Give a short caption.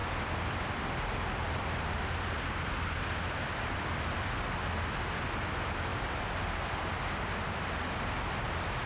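Cessna 140A's four-cylinder Continental engine and propeller droning steadily, heard from inside the cabin in flight, with a low hum under a loud even rush. The engine is running in a newly installed cylinder.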